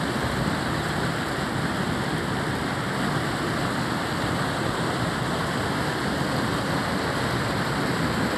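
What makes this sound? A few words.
stream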